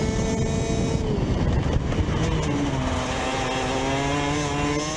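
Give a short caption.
Rotax DD2 125 cc two-stroke kart engine at racing speed, heard from on board: the revs fall sharply into the corners and climb again along the straights, with a few sudden steps down in pitch.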